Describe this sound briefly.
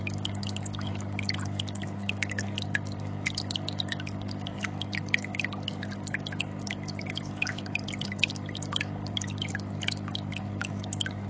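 Aquarium air bubbler and fish tank filter: a steady low vibrating hum from the filter under a constant irregular patter of small bubbles popping and dripping at the water surface.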